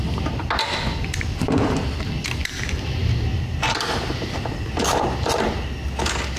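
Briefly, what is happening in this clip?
Hand ratchet clicking in short irregular runs as the throttle body's mounting bolts and nuts are snugged down by hand.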